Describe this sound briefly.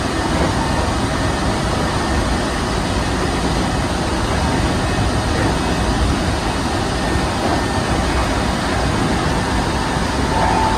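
Hankyu 7000-series electric train running at speed, a steady rumble of wheels on rail heard from inside the front car.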